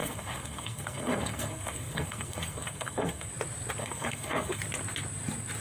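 Goats moving about in a wooden slatted shed: irregular knocks and rustles, with a thin steady high whine underneath.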